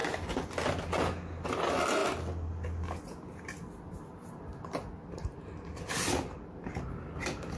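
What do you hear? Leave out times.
Handling of a cardboard figure box and its clear plastic blister tray.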